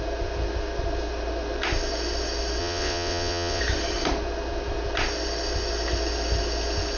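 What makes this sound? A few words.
laser welder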